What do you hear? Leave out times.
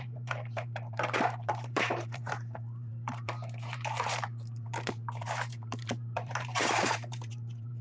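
Hobby box of Upper Deck Ice hockey cards being opened and its foil packs handled: a run of sharp cardboard snaps and clicks, with longer crinkling rustles of foil wrappers a few times, over a steady low hum.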